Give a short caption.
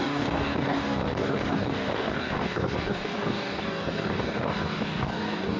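Triumph sport bike's engine heard from on board at track speed. The revs climb, hold and drop as the rider accelerates and slows through the corners.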